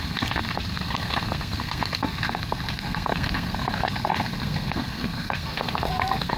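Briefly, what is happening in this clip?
Large brush-and-branch bonfire crackling, with frequent irregular sharp pops over the steady noise of the flames.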